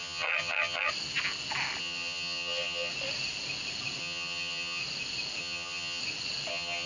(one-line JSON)
{"title": "桃米巷, 南投縣埔里鎮桃米里 - Frogs chirping", "date": "2015-08-10 20:45:00", "description": "Sound of insects, Frogs chirping\nZoom H2n MS+XY", "latitude": "23.94", "longitude": "120.94", "altitude": "495", "timezone": "Asia/Taipei"}